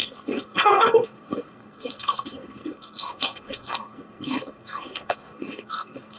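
Several people biting into and chewing crisp Lay's potato chips, a run of irregular crunches with the loudest bite about a second in.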